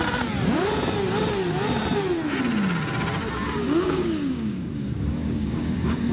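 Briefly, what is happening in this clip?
Several sport motorcycle engines revving over and over, their pitch rising and falling in quick overlapping revs.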